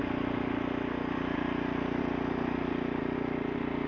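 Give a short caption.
Poulan Pro 24-inch two-stage snow blower's 208cc Briggs & Stratton engine running steadily under load as the machine clears snow.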